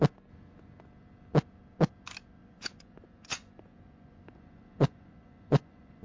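A series of about nine sharp clicks at uneven intervals over a faint steady hum.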